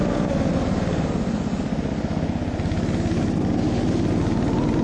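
Husky mini snowmobile's engine running as it is ridden, a steady run with a fast pulsing beat. Its speed dips slightly in the middle and picks up again near the end.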